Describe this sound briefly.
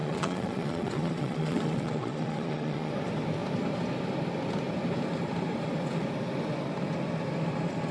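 A car driving slowly on a dirt road, heard from inside the cabin: a steady low rumble of engine and tyres.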